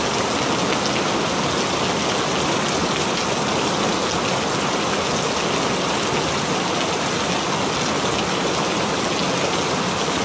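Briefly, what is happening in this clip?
Steady rain falling: an even, unbroken hiss with a few faint drop ticks.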